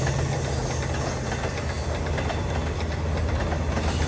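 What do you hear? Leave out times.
Long Island Rail Road diesel push-pull train of bilevel passenger coaches passing close by: wheel and rail noise over a steady low engine drone.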